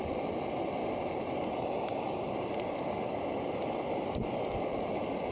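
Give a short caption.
Portable gas canister stove burner running steadily under a frying pan. A few knocks and taps come as sausages are laid in the pan.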